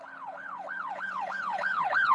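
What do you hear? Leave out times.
Hiss of TV static.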